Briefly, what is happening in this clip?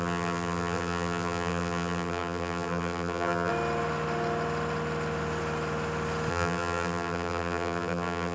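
ASV RT-120 Forestry compact track loader's diesel engine running steadily, with a hydraulic whine that changes as the lift arms with the Fecon mulcher head are raised and lowered.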